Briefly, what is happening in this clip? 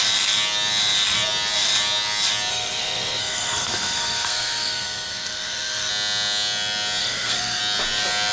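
Philips Norelco MG9000 trimmer with its body-hair head buzzing steadily as it is run through chest hair, with short crackles now and then as the blade cuts.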